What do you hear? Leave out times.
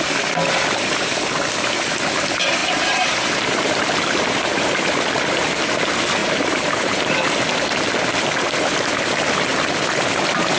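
Metal spatula clinking and scraping as fried fish pieces are slid off a steel bowl into a wok of curry gravy.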